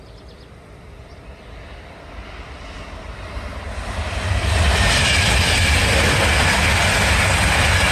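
High-speed express passenger train passing at speed on the East Coast Main Line. The rushing rail and wheel noise swells over the first few seconds, stays loud for about six seconds as the train goes by, and begins to fade near the end.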